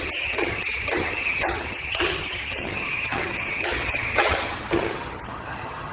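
A speed rope slapping a concrete floor in a fast, steady rhythm during double-unders, with a steady high whir. The slaps thin out and stop about four and a half seconds in.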